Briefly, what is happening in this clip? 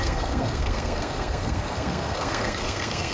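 Steady rush of fast-flowing river water, with wind on the microphone.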